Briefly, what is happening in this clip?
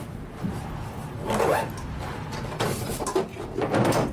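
Long guns being slid into gun cases mounted inside a pickup truck-bed gun locker.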